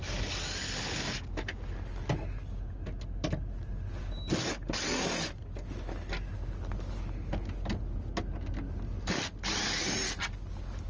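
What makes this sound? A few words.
cordless drill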